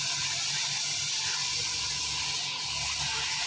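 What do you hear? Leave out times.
Electric arc welding.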